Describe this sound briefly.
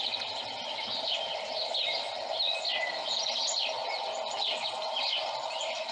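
House sparrows chipping over and over in a busy bird chorus, many short chirps overlapping, over a steady low background hum.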